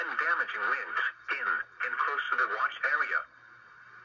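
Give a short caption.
NOAA Weather Radio broadcast voice reading a severe thunderstorm warning bulletin, heard through a weather radio's small speaker.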